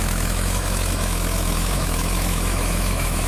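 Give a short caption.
Mahindra Arjun Ultra-1 555 DI tractor's four-cylinder diesel engine running steadily under load while pulling a rotary tiller through dry soil.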